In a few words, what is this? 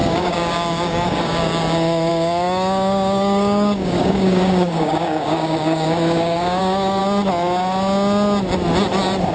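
kart engine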